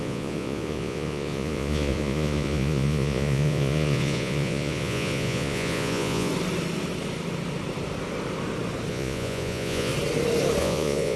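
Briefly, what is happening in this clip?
Roadside traffic: bus and motorbike engines running and passing on a street, a steady traffic noise with swells as vehicles go by.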